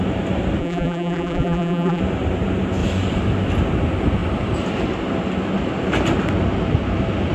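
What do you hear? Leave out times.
Rubber-tyred Mexico City Metro train running between stations, a steady rolling rumble with a low hum, heard from inside the car.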